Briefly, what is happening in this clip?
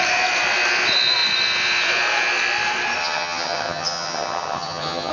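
Basketball bouncing on a hardwood gym court during play, mixed with unclear voices of players and spectators, echoing in a large gym hall.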